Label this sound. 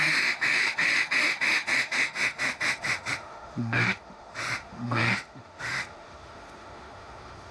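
duck call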